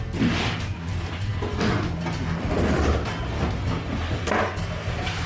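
Cardboard kit box being handled as its lid is lifted off: scraping and rubbing of cardboard with a few soft knocks, and one sharp knock a little under four and a half seconds in.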